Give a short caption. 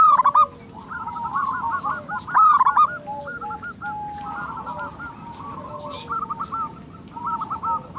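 Zebra dove (perkutut) cooing continuously.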